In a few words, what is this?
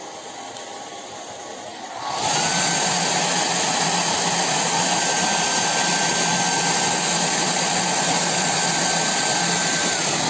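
hair dryer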